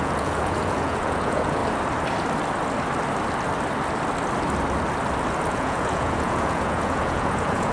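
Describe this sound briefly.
Steady rushing noise of moving water at the shore.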